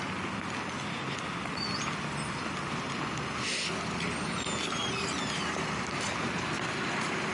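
Steady outdoor background noise, with a short rushing burst about three and a half seconds in and a few faint clicks.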